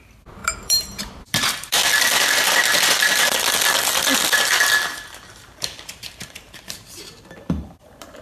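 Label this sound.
cocktail shaker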